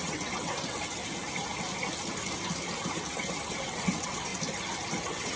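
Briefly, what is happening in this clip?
Steady rushing splash of water, like an aquarium filter's return flow pouring into the tank.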